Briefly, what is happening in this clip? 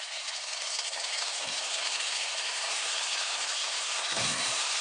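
Raw potato chunks going into hot oil with frying onions and scallions.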